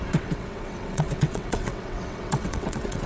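Computer keyboard keys clicking in irregular strokes, some in quick runs, as text is typed and deleted with backspace.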